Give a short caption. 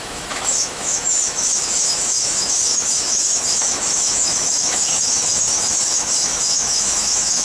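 Insects chirring.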